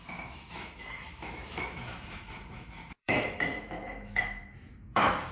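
Fresh apple quarters and sugar being muddled in the glass of a cocktail shaker: a run of irregular glassy clinks as the muddler strikes the glass, louder in the second half.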